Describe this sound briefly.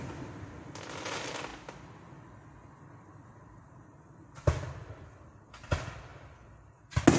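Aerial fireworks bursting.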